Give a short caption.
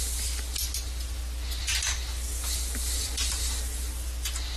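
Scattered clicks of computer keyboard keys, a few at a time rather than a fast typing run, over a steady low electrical hum.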